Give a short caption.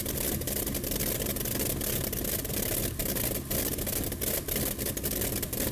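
B-29's Wright R-3350 Cyclone 18-cylinder radial engine running on a test stand with its propeller turning.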